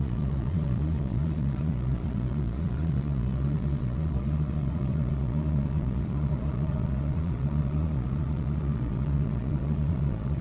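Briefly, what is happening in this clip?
Cabin noise inside an Embraer 175 jet airliner in flight: a steady low rumble of airflow and its GE CF34 turbofan engines, with a faint engine whine that wavers slightly in pitch.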